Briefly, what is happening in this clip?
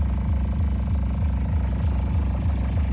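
Very loud, deep bass drone from a DJ sound truck's speaker stacks, holding steady with a fast, even flutter much like an idling engine.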